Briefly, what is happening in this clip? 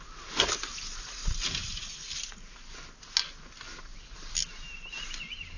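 Fly line and rod swishing through the air during casting, with short sharp handling sounds as the line is shot and stripped, over a steady soft outdoor hiss.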